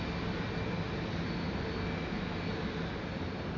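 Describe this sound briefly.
Embraer ERJ-145's two rear-mounted Rolls-Royce AE 3007 turbofans whining at taxi power.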